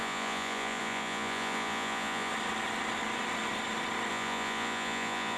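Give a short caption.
Automatic wood-turning copy lathe running steadily: an even machine drone with several constant high tones.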